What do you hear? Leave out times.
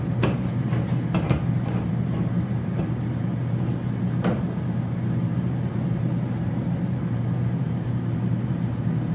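Kitchen cooking clatter: pots, pans, dishes and utensils knocking and clinking now and then.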